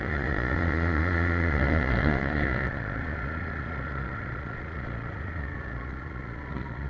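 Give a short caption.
Motorcycle engine heard from the rider's position as it pulls away from a stop and runs along a road, its pitch climbing through each gear and dropping back at the shifts, over a steady rush of wind.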